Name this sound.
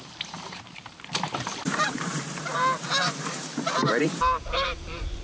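goose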